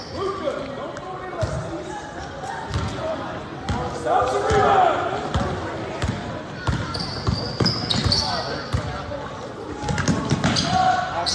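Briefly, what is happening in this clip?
Basketball bouncing on a hardwood gym floor during play, with indistinct voices calling out, all echoing in a large gymnasium.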